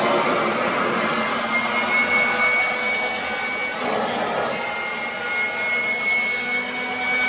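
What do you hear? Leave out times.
Royal commercial upright vacuum running on its highest setting as it is pushed over carpet.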